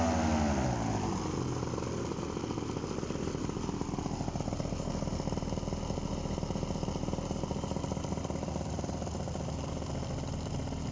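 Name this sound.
paramotor engine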